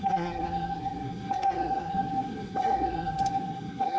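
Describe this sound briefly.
2014 Jeep Cherokee instrument-cluster warning chime.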